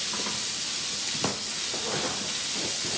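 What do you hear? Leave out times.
Steady hiss of a handheld butane torch flame over chicken-skin satay sizzling on a hot grill pan.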